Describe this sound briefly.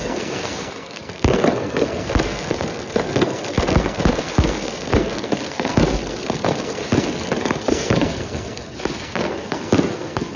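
Street fireworks going off all around: rockets and firecrackers in a dense, continuous run of irregular bangs and crackles.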